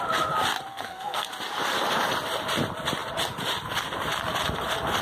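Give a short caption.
Rustling and crackling of grass and brush with wind and handling noise on the microphone as someone moves through the undergrowth on foot.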